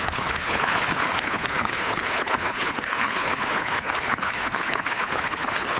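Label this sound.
applause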